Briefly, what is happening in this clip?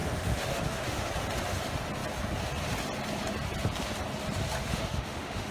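New Holland TC5070 combine harvester running steadily as it cuts and threshes sunflowers, with wind buffeting the microphone.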